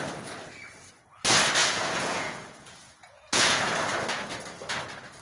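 Sheet-metal shed being smashed in: three loud crashes about two seconds apart, each fading out over a second or more as the panels crumple.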